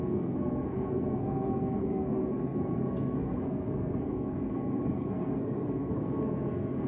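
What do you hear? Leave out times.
MAN NG 273 T4 articulated city bus's LPG engine idling steadily while the bus stands still.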